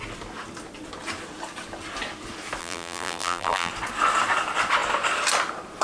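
Rottweiler puppy sniffing and panting while working a Nina Ottosson Dog Tornado, a plastic spinning treat puzzle. In the second half there are several sharp plastic clacks as the layers are knocked and turned.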